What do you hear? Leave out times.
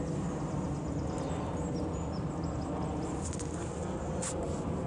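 Steady low rumble of distant traffic.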